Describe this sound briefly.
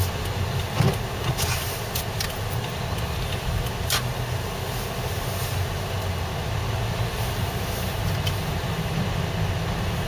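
Car driving slowly on snow-packed and slushy streets, heard from inside the cabin: a steady low rumble of engine and tyres, with a few short knocks and rattles.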